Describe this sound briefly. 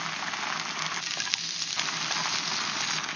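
Fish pieces sizzling hard in a very hot enamelled cast-iron pot, the crackling sizzle of a jue jue fish pot cooked dry with no water and little oil.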